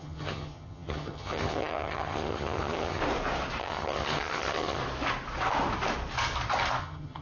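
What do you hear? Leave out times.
A schoolbag being shaken upside down, its books, pencil case and other contents tumbling out and clattering onto a tiled floor amid rustling of the bag's fabric.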